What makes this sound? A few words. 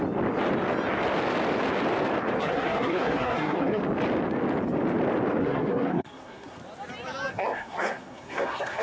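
wind noise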